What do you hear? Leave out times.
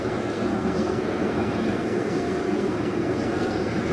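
Bedini SG monopole pulse motor built from a ceiling fan, running with a steady, rapid pulsing hum as its magnet wheel turns.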